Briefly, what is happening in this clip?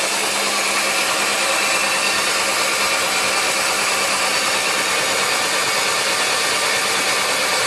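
Starter cranking a freshly built 2054cc air-cooled VW Type 1 stroker engine with its spark plugs out, a loud, even spin with no firing, to prime the oil system and build oil pressure.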